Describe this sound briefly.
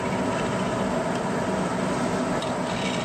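Vertical double disc grinder running steadily, its diamond-impregnated wheels grinding ceramic discs with an even, rasping noise and faint steady tones.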